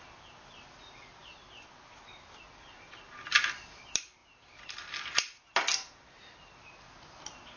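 Small screws and parts clattering in a metal parts tray as a hand rummages for the fuel pump's top screws: a few sharp metallic clicks and rattles between about three and a half and six seconds in.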